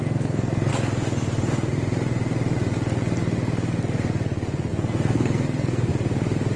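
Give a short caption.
Honda motorcycle's engine running steadily while riding slowly along a street, a continuous low drone with road and street noise around it.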